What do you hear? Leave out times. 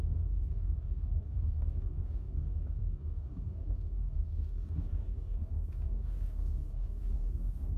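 Steady low rumble of a car's engine and tyres heard from inside the cabin while driving.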